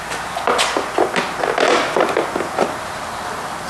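A few light clicks and taps of plastic over the first three seconds as a rear reflector is clipped into a plastic bumper cover.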